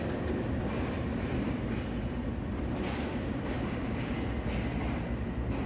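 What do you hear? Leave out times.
Passenger train at a station platform, a steady rumble with a few faint clacks from the wheels and coaches.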